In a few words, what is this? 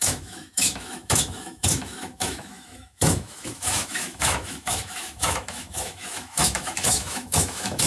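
hand plane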